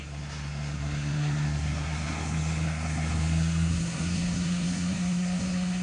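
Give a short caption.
Railway breakdown crane's diesel engine running steadily under load as it hoists a wagon wheelset.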